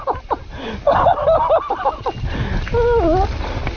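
Mountain bike running down a dirt trail: a low rumble of tyres and wind noise on a helmet camera, with a rider's wordless voice over the first two seconds and a short drawn-out call about three seconds in.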